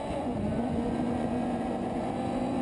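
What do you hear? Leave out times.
Sport motorcycle engine at speed on track, heard onboard over steady wind rush: its pitch climbs slowly under acceleration and falls back into corners.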